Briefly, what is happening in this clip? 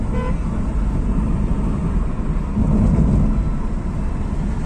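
Steady engine and road noise inside the cabin of a 2008 Hyundai Accent petrol car driving through city traffic, with a car horn tooting.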